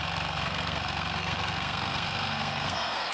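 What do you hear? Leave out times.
Angle grinder cutting through a seized tie rod end.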